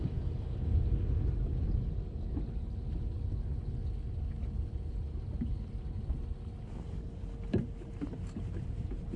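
Steady low rumble of wind and water around a small boat. A faint steady hum comes in about six and a half seconds in, and a few sharp knocks follow near the end, the loudest about seven and a half seconds in.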